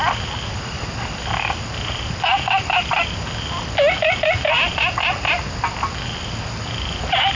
Frogs chirping, Insects called, Small ecological pool
Zoom H2n MS+XY
Puli Township, 桃米巷11-3號